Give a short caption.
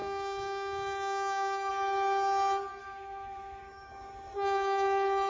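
Train horn sounding two long, steady blasts.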